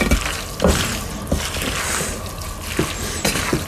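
A gloved hand kneading chopped raw chicken with spice in a stainless steel bowl: soft wet squishing with small clicks against the bowl and a sharp knock about a second in.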